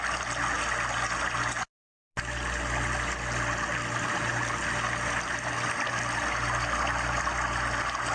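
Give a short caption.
Loud, steady rush of a swollen, muddy river in flood, the water churning over a row of concrete blocks.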